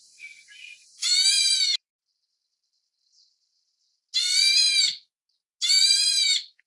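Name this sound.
bulbul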